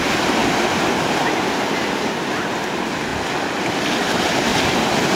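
Ocean surf: waves breaking and foaming water washing through the shallows in a steady, continuous rush.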